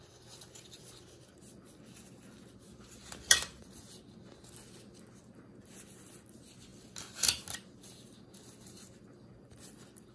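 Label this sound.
dishes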